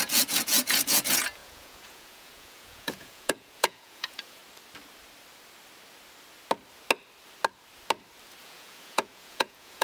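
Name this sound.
hand saw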